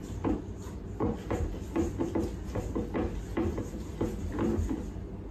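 A spatula scraping and folding stiff cookie dough in a stainless steel mixing bowl: a run of short, uneven strokes about two or three a second, as flour is worked into the creamed butter by hand, with one harder scrape near the end.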